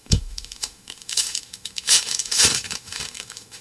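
Trading cards being handled and flipped through by hand, with papery rustling and crinkling in short bursts. A single sharp tap about a third of a second in.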